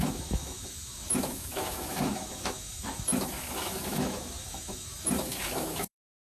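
Kyoei KKS-520 air-driven fixed-length cutting machine cycling about once every two seconds, three times over: a sharp knock, a high hiss of compressed air, then a second knock about a second later.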